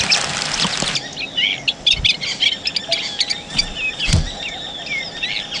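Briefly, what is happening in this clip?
Laughingthrush nestlings begging.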